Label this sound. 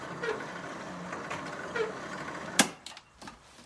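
lightbar rotator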